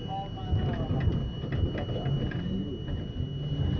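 R42 subway train starting to move out of an elevated station, heard from inside the front car: steady running rumble with a constant high whine, mixed with people's voices in the car.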